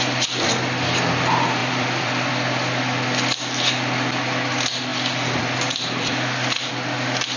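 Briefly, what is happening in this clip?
Kitchen knife slicing a red onion on a board.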